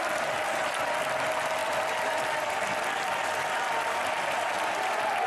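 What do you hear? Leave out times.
Large football stadium crowd applauding and cheering steadily throughout, with many voices singing together in a drawn-out chant.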